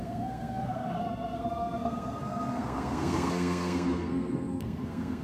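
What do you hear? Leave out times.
Motorcycle engine running at speed inside a road tunnel, its pitched whine wavering and slowly rising over steady road and wind noise.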